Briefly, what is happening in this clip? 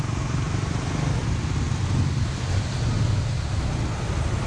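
Motorbike engine running steadily at low speed, heard from on the bike, with road and traffic noise around it.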